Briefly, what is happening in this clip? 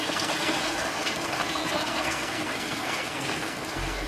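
Chicken tenders and green beans sizzling steadily in a hot skillet as jarred tomato sauce is poured in and stirred.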